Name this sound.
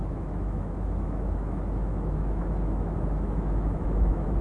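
background noise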